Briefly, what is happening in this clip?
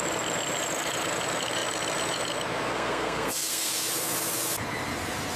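Steady rumble of heavy machinery.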